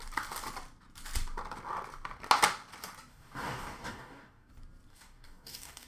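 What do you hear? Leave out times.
Hockey card box and foil packs being torn open: wrappers ripping and crinkling, with cardboard and cards handled between the tears.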